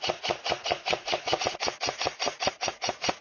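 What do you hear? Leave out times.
Airsoft rifle firing three long full-auto bursts, a rapid even rattle of shots.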